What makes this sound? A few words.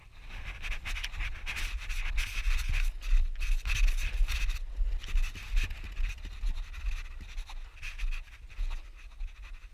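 motorcycle wind noise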